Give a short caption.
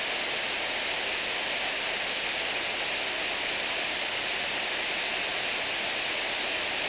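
Steady rush of a mountain creek running over rocks, an even hiss that does not change.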